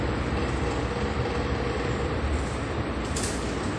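A colour pencil rubbing on worksheet paper over a steady background hiss, with a brief scratchy stroke about three and a half seconds in.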